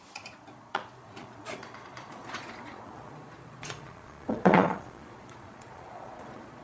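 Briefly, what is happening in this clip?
Hand pop-rivet gun being squeezed to set rivets through a rubber boot flange into a steel bracket: a run of sharp metallic clicks and snaps.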